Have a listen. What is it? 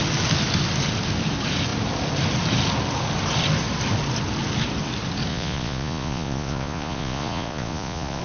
Soundscapes > Nature
A light breeze, the rustle of reeds. The rustle of dry grass
breeze, dry, gras, reeds, rustle, rustling, wind